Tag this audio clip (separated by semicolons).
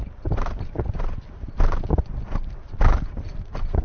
gallop; horse